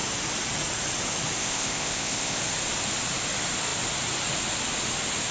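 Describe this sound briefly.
Steady rushing of a waterfall pouring into a rocky pool.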